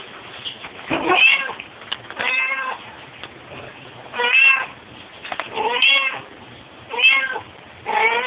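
Cat meowing, six short separate meows about a second apart.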